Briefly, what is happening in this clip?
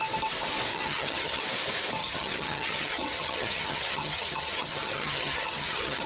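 Pieces of meat sizzling as they fry in a black pot, with a metal spatula stirring and scraping against the pot in frequent short clicks.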